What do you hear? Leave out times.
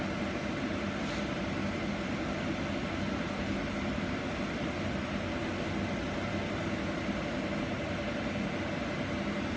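Cabin noise inside a Proterra Catalyst BE35 battery-electric bus: a steady low hum and rumble.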